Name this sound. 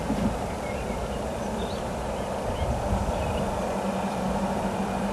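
ambience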